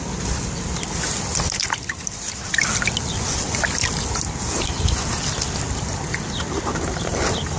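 Live fish stirring in a shallow plastic tub of river water, with a cluster of short splashes and knocks about one to four seconds in.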